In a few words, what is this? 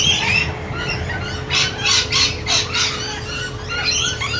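lorikeet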